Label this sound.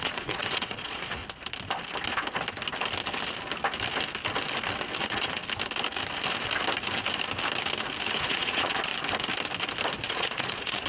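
rain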